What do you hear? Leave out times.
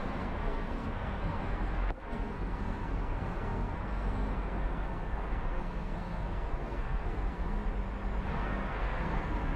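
Steady rumble of a car's engine and tyres while driving, heard from inside the cabin.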